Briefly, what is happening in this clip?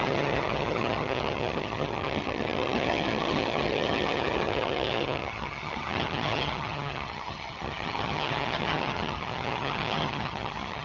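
Freight train of double-deck car-carrier wagons running past close by: a loud, dense rumble of steel wheels on the rails.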